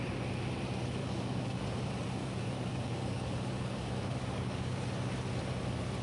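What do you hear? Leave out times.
Tractor engine running steadily under load as it pulls and drives a New Idea two-row corn picker with sheller, the picker's machinery running with it during corn shelling. A constant low drone that does not change.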